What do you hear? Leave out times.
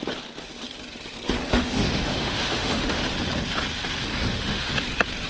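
Mountain bike, a Giant Trance 29, rolling over a trail covered in dry fallen leaves: the tyres run through the leaves with frequent clicks and rattles, mixed with wind noise on the microphone.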